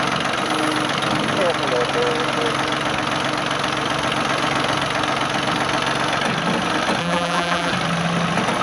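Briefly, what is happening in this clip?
Ford 445 loader tractor's three-cylinder diesel engine running steadily as the tractor drives about and works its front loader.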